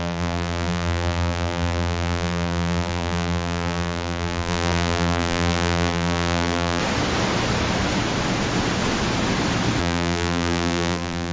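Waterfall plunging into a narrow rock gorge: a steady rush of falling water, louder from about four and a half seconds in until shortly before the end.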